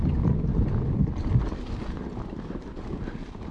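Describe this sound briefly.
Mountain bike riding down a dirt forest trail: tyres rolling over the ground, the bike clattering over bumps, and wind buffeting the microphone.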